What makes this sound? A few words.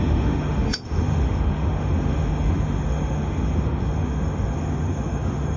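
lighter lid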